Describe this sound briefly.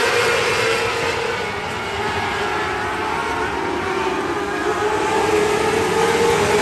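A pack of 600 micro sprint cars with 600cc motorcycle engines circling the dirt oval together.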